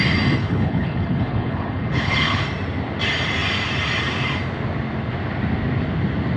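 Freight train wagons rolling past on a curve: a steady rumble of wheels on rail, with high-pitched wheel squeal breaking out in four short bursts, loudest right at the start and longest about halfway through.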